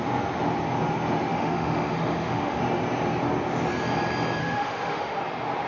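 Industrial drilling machine and surrounding factory machinery running with a steady hum, joined by a faint high whine about three seconds in.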